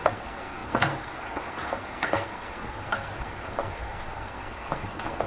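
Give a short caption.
Wooden spatula stirring meat in a non-stick pot: faint, irregular clicks and scrapes of the spatula against the pan.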